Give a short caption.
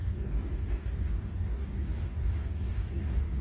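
Loaded coal hopper cars rolling past on the rails: a steady, heavy low rumble of steel wheels, with a rapid run of clickety-clack as the wheels cross rail joints.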